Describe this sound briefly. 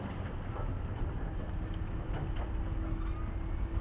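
Heavy diesel engine of a dump truck running while big rocks scrape, knock and clatter as they tip out of the raised bed.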